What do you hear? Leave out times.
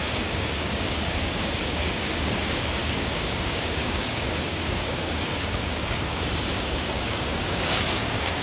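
Steady high-pitched chorus of singing insects in a late-summer meadow.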